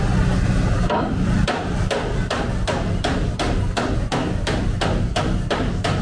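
Hammer blows on a car's sheet-metal body during panel-beating repair: a steady run of a dozen or more sharp strikes, about three a second, starting about a second in.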